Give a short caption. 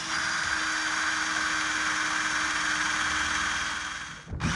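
Makita cordless drill boring a small pilot hole into the soft aluminium hub of a boat steering wheel.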